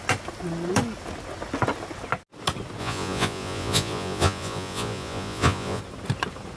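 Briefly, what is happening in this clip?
A hand tool striking wood or bamboo.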